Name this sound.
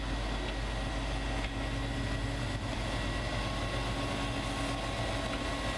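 train engine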